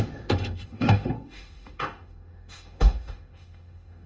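A few sharp knocks and clunks of frozen food and the freezer being handled, about five over four seconds; the last one, about three seconds in, is a heavier thud.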